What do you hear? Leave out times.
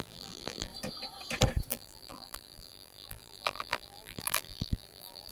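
Kitchen handling noises: irregular clicks, taps and crinkles as a plastic food packet is handled and chopsticks stir noodles in a metal pot.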